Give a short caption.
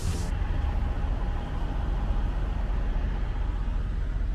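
Diesel semi-truck engine idling, a steady low rumble heard from inside the truck's cab.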